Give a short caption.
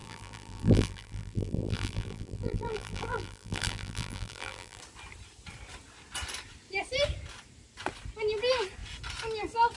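Repeated bouncing on a trampoline.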